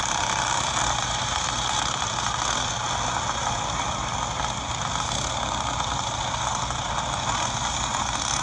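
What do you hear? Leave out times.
Several racing go-kart engines droning steadily as the karts run laps on a dirt oval, a thin high-pitched whine, heard as playback through a phone's speaker.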